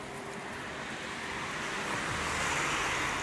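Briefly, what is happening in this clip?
Road traffic.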